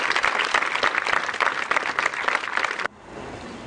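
Crowd applauding, many hands clapping together. It cuts off abruptly about three seconds in.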